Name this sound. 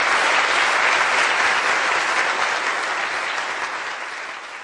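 applause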